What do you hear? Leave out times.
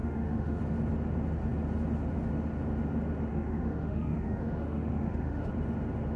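Steady cabin noise of an airliner in cruise flight: the constant roar of engines and rushing air, with a low hum and a faint high whine over it.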